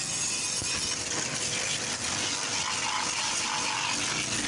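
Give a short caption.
High-pressure washer jet spraying water steadily against a cement-coated metal trolley, blasting the cement off.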